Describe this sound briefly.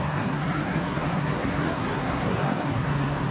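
A diesel locomotive's engine droning as the train approaches.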